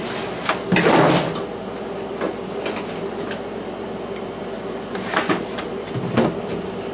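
Plastic ice chest's lid lifted open with a clunk and scrape about a second in, then scattered knocks and clunks as things are moved about inside the chest. A steady hum runs underneath.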